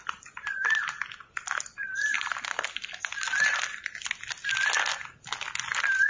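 Thick yogurt poured over raw chicken pieces in a steel bowl, with faint crackling and soft wet splatting. A bird repeats a short whistled note about every second and a half.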